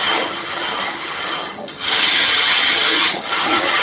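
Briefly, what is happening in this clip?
Milling machine table traversing the clamped rifle action past a dial test indicator, giving a steady hissing, rubbing mechanical noise.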